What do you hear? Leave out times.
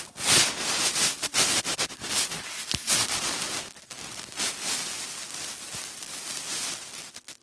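Rustling, rubbing and bumping handling noise close to a phone's microphone: irregular scrapes and knocks as the device is moved about.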